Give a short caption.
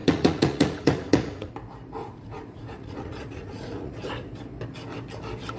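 Wire whisk scraping against a pan while béchamel sauce is whisked, in several bursts of quick strokes with pauses between.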